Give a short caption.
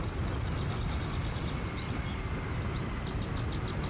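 Steady low rumble of wind and road noise on the microphone of a camera moving along a country lane.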